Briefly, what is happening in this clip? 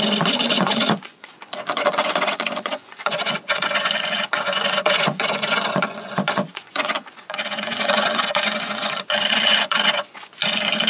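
Rubber ink brayer rolled over a carved wooden relief block, laying on black ink.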